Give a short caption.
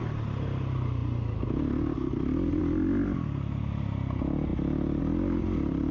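Enduro motorcycle engine running hard.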